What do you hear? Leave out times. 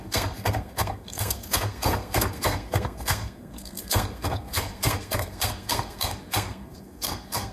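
Cleaver chopping green onions on a wooden cutting board.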